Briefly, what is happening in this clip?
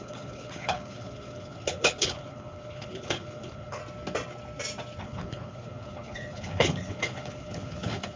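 Light clicks and taps of a plastic enclosure being handled.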